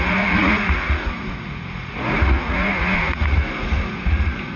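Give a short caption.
Motocross bike engine heard on board, revving up hard and dropping back again and again as the rider accelerates, shifts and slows for corners on the dirt track.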